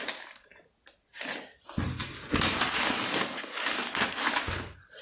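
Book packaging crinkling and rustling as it is handled and pulled open, in short spells: briefly at the start, again around one and a half seconds in, then for nearly three seconds.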